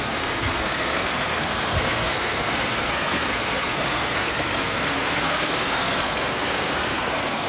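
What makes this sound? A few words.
creek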